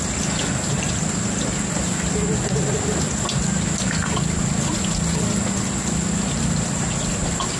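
Steady high-pitched drone of insects, crickets, with a few soft clicks and rustles as garden plants are handled.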